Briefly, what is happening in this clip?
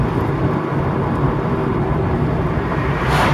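Wind and road noise inside a Peugeot 307 CC driving with its roof down.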